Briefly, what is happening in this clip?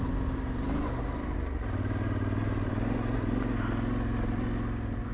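Yamaha Ténéré 700's parallel-twin engine running as the bike is ridden along.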